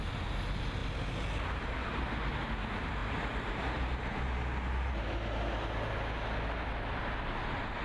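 Steady outdoor rumble with wind buffeting the microphone. It cuts out briefly near the end.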